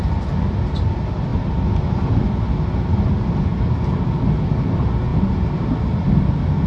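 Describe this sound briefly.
Steady rumble of an Akita Shinkansen Komachi train running at speed, heard from inside a passenger car: wheels and running gear on the track, with a few faint clicks.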